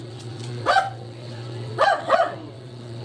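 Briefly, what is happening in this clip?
A dog barking.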